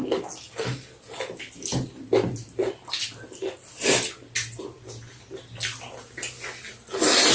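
Close-up eating sounds: wet chewing, lip smacks and finger licking as two people eat chicken curry and rice by hand from steel plates. The sounds come in short, irregular bursts, with one louder, longer burst about 7.1 s in.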